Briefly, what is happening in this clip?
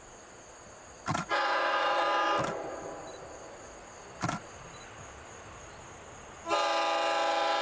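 LIRR DM30AC diesel locomotive sounding its horn in five blasts, four long and the fourth one short, the warning for a grade crossing.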